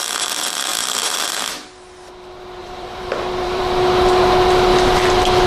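MIG welding arc from an Everlast iMig 200 crackling steadily for about two seconds, then stopping suddenly. A quieter steady hum follows.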